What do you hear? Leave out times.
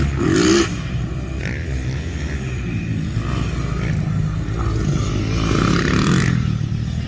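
Dirt bike engines running and revving as the bikes ride the track, the sound rising and falling as they pass.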